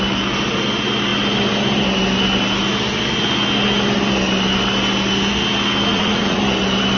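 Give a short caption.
Central vacuum running, with a steady rush of suction air through the hose.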